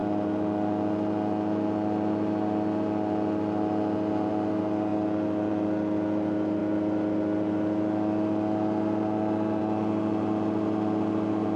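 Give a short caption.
CGS Hawk ultralight's engine and propeller running steadily in cruise flight, heard from inside the cockpit: an even hum whose pitch holds constant.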